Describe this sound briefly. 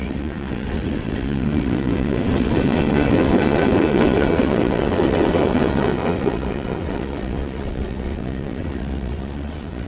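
Freight train tank cars and covered hoppers rolling past close by: a steady wheel-on-rail rumble with clickety-clack over the rail joints.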